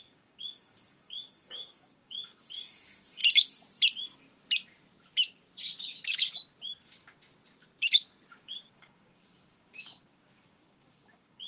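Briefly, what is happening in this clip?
Young Fischer's lovebird singing.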